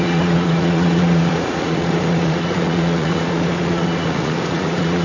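River water rushing over shallows, a steady hiss, with a steady low hum underneath.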